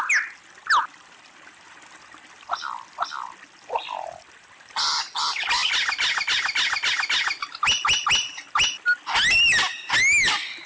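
Lyrebird singing a varied sequence of whistled calls: a few scattered notes at first, then a fast run of repeated notes about halfway, then several different sweeping calls, ending in a rising whistle.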